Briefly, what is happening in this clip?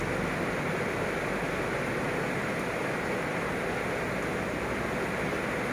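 Heavy tropical rain pouring down in a steady, dense hiss, drumming on the ground and the wet road.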